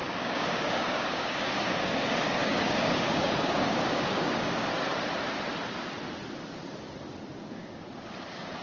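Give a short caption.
Rushing noise of wind and choppy sea water around a kayak, with wind buffeting the microphone, swelling and easing in loudness a few times.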